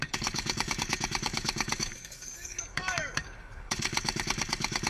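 M2 .50-calibre heavy machine gun firing two bursts of about two seconds each, at roughly ten rounds a second, with a pause of about two seconds between them. A few short ringing tones sound in the gap.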